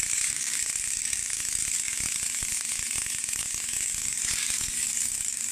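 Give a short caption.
Robotic arc welding of steel scaffolding planks: the welding arcs crackle and sizzle steadily over a steady hum.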